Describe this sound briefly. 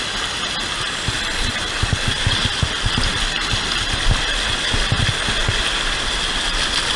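Mountain creek water rushing and splashing steadily over rocks in a small cascade. Irregular dull low thumps on the microphone, from wind or handling of the body-worn camera, stand out a few times.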